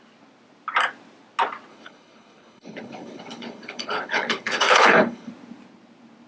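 Hard plastic Playmobil toy parts being handled: two light clicks, then a longer run of clicking and clatter that peaks in one louder knock, as the food truck's rear door is swung open and the grill piece inside is lifted out.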